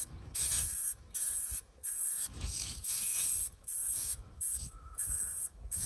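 Aerosol spray can of 2K clear coat hissing in short bursts, about two a second, as a few light coats are misted onto a painted brake caliper.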